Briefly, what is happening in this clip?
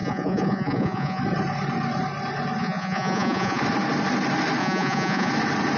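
AIMIX AS2.6 self-loading concrete mixer's engine running.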